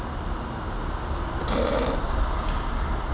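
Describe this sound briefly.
Steady low rumble of a car's road and engine noise heard from inside the cabin through a dash cam microphone.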